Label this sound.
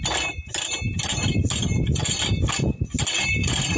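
metal striking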